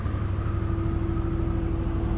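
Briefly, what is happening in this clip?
Can-Am Defender's V-twin engine idling steadily.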